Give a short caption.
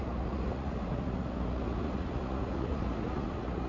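City street traffic rumbling steadily.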